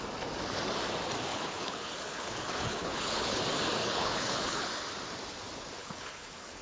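Small surf waves breaking and washing up a sand beach at the water's edge, the rush swelling and easing, loudest about halfway through.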